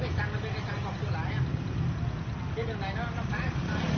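Small step-through motorbike engine idling steadily close by, with faint voices in the background.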